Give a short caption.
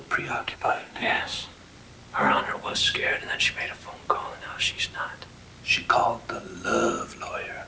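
Hushed whispered speech, in short phrases with brief pauses between them.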